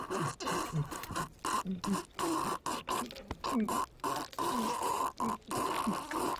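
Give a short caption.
Guttural grunting and growling in rapid, choppy bursts, over a steady high tone.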